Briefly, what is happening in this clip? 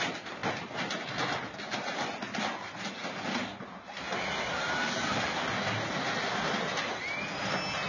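Wrecked front-loading washing machine clattering and rattling continuously, its torn-loose drum and broken parts still going against the concrete after a spin cycle with a large stone inside burst the cabinet apart.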